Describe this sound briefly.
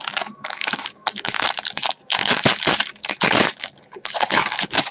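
Foil trading-card pack wrapper crinkling and tearing as it is ripped open.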